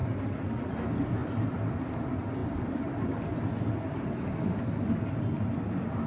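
Small amusement-park ride train running steadily along its narrow-gauge track, a continuous rumble heard from one of its open carriages.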